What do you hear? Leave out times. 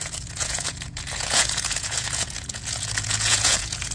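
Thin clear plastic packaging bag crinkling and crackling as it is handled, a silicone mold being worked out of it. A steady crinkle runs through it, with a few sharper crackles.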